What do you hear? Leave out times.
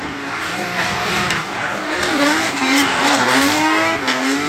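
Drift car at full drift: the engine revs hard, its pitch swinging up and down again and again as the throttle is worked, over tyres squealing and skidding as the rear wheels spin and smoke.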